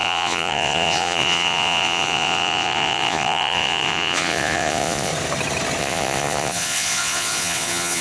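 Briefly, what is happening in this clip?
Homemade bandsaw sawmill running as teak is sawn, a steady machine drone.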